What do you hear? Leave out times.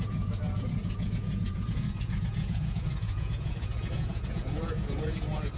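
De Havilland Beaver's Pratt & Whitney R-985 nine-cylinder radial engine running steadily just after a cold start and still warming up, heard from inside the cockpit as a constant low drone.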